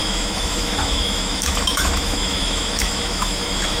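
Steady, high-pitched chorus of night insects, with a few faint clicks about halfway through.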